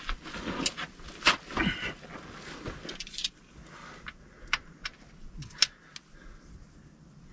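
Scuffing and rustling as someone gets under a Jeep on dirt ground, then a few separate sharp metallic clinks of hand tools (a socket and ratchet) being handled under the vehicle.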